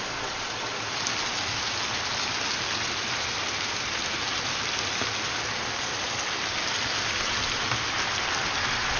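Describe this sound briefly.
Vegetables sizzling in a large pan, a steady hiss.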